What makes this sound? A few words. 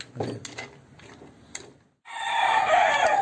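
rooster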